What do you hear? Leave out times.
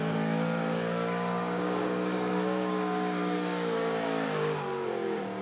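Big-block V8 of a square-body Chevrolet pulling truck at high revs under load as it drags a weight-transfer sled. The revs dip briefly, climb and hold.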